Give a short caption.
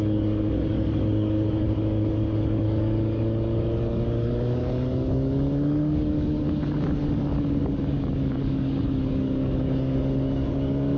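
Yamaha R1 1000cc inline-four engine in a Raptor quad bike running under way at fairly steady revs over a steady rush of noise.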